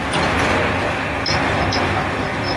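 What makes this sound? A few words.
stylus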